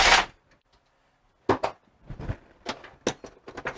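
A short loud rush of noise at the start, then a scatter of light clicks and knocks: tools and the cast transmission case being handled on a workbench as the case is turned over.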